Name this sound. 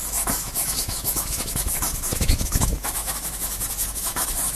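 marker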